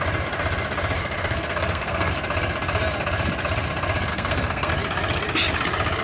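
Diesel tractor engine running steadily with a rapid, even knocking beat, with a short sharp clack about five and a half seconds in.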